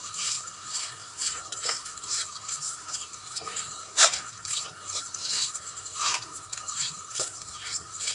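Wooden spoon stirring mussels in a clay tajine: faint, irregular wet clicks and scrapes of shells and sauce, with one louder knock about four seconds in.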